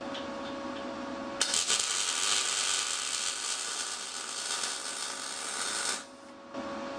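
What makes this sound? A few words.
welder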